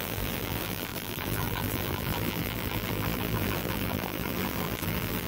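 Pomeranian puppy panting faintly, with a few light clicks.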